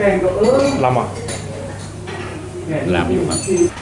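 Voices talking, with a few light, high clinks of cafe tableware, one about a second in and another near the end.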